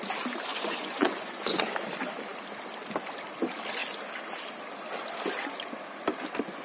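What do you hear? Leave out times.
River water running and lapping around a traditional wooden raft, with scattered short splashes as the raftsman's long pole dips into the water and pushes off the riverbed.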